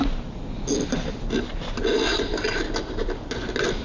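Steel coil spring of a Harley-Davidson WLA seat post being handled and slid onto the assembly's long steel rod: a few metal clicks and a longer rasping scrape about two seconds in.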